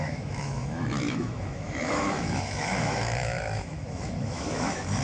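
Racing quad (ATV) engines revving on a motocross track, their pitch rising and falling.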